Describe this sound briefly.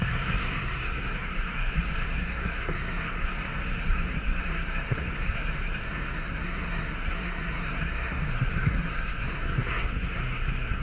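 A truck's engine runs steadily while the hydraulic scissor lift table on its car-transporter body moves. There are a few sharp metallic knocks.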